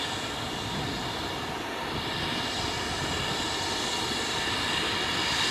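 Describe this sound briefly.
A BR Standard Class 4 4-6-0 steam locomotive working hard at the head of a cavalcade of coupled steam and diesel locomotives, a continuous heavy running noise that grows a little louder as the train approaches.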